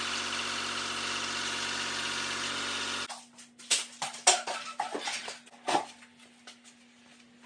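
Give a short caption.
A compact tractor's engine running steadily in stretches, with a spell of loud, irregular metal clanks and knocks from the chain and pallet forks as it lifts a riding mower.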